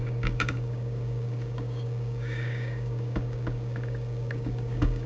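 Small scattered clicks and taps of a crocodile-clip lead and meter test prod being handled on a CB radio's circuit board and metal chassis, with a slightly louder knock about four and a half seconds in. A steady low hum runs underneath.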